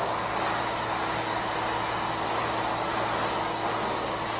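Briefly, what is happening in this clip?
Drum-style canister vacuum cleaner running steadily, its motor drawing air through the hose with a constant whine, with a couple of small knocks as the nozzle is moved about.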